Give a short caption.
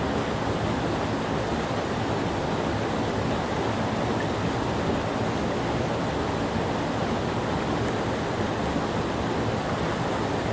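Creek rapids pouring over a low rock ledge: a steady, unbroken rush of whitewater, fullest in the low and middle range.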